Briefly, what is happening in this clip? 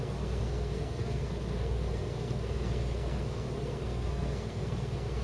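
An engine idling with a steady low rumble that does not change.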